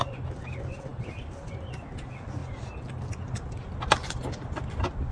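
Small birds chirping faintly in the background, with a few sharp clicks and clinks of a spoon and fingers on metal plates during a meal, the loudest about four seconds in.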